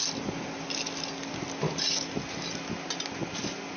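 Metal shovel scraping through charcoal embers and clinking as hot coals are raked and heaped around a large degh cooking pot: scattered light clinks and scrapes.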